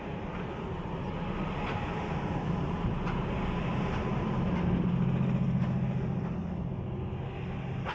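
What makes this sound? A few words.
electric train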